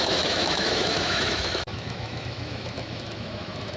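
Model train coaches running close past on their track, the wheels clicking repeatedly over the rail joints with a steady high whine. The sound cuts off abruptly a little under two seconds in, leaving a much quieter, even outdoor background.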